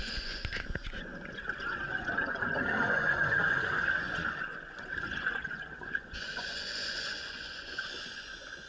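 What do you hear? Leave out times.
A scuba diver breathing underwater through a regulator.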